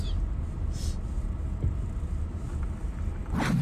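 Steady low rumble of a car driving slowly. A short, loud rush of noise comes near the end.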